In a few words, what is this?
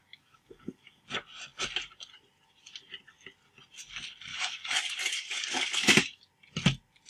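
plastic wrap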